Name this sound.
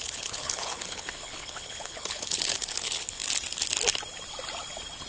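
water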